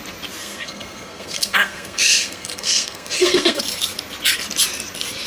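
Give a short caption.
Close-miked chewing and mouth sounds of people eating chocolate snacks.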